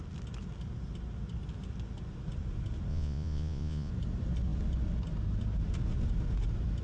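Low road and tyre rumble heard inside the cabin of a Toyota Prius hybrid as it moves off, growing slowly louder as the car gathers speed.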